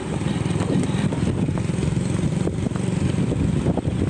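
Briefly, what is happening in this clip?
Motorcycle riding along at a steady pace, heard from on the bike itself: a constant dense rumble of engine and road noise, jostled by many small jolts.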